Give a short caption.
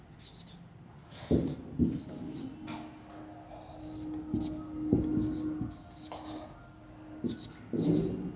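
Marker pen drawing on a whiteboard: short, scratchy, squeaky strokes in irregular bursts, with a few sharp taps of the tip against the board.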